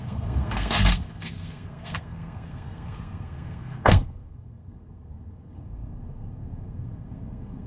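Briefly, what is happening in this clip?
Vehicle engine running steadily at low speed, with three sharp knocks spread through it.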